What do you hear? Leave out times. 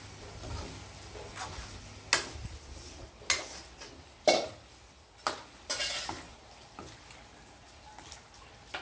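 Metal spatula and ladle scraping and clanking irregularly against a steel wok as cubes of pork belly and skin are stirred, over a light sizzle of the fat starting to render.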